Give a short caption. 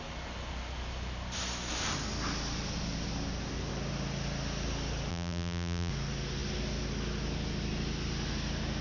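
City street traffic: cars running past on the road, with a steady low hum beneath the general traffic noise.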